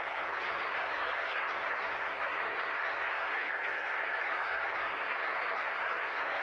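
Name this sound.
applause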